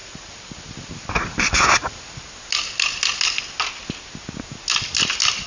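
Paintball marker firing in quick strings: a run of four sharp shots in under a second, a pause, another string of four, then a single shot near the end.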